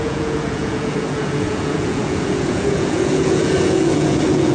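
Electric suburban train running: a steady rumble under a whine that slides slowly down in pitch, growing louder toward the end.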